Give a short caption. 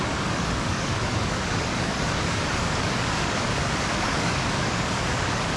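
Ocean surf breaking on the shore, a steady rushing noise with no pauses between waves.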